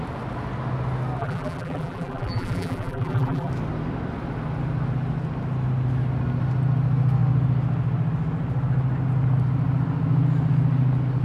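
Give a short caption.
Street traffic with a heavy vehicle's engine running nearby.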